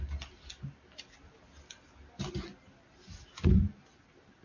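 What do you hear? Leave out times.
Scattered faint clicks and low thumps.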